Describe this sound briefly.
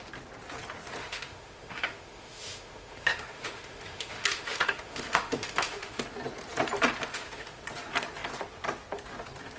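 Bundle of thin bare twigs rustling and clicking against each other and a hard tabletop as it is gathered and arranged by hand, in irregular crackles.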